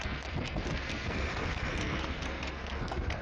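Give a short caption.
A horse's hooves clip-clopping in a rapid run of sharp strikes, over a steady low rumble.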